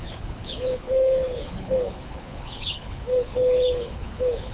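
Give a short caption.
Outdoor ambience of small birds chirping: short high chirps scattered throughout, over a steady low background rumble.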